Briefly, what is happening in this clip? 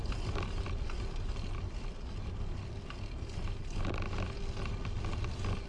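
Steady rush of wind and tyre noise while riding a bicycle on a paved path, with a few light clicks.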